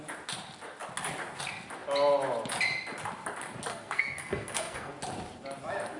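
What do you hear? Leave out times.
Table tennis ball being played in rallies: repeated sharp clicks as the celluloid ball strikes the rubber of the bats and bounces on the table, coming in quick runs with short gaps between points. Voices are heard alongside.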